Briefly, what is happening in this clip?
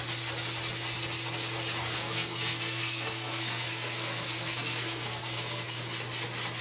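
Pet blow dryer at a dog-wash station running steadily through its hose, a loud even rush of air over a low motor hum with a thin high whine, drying a wet dog's coat.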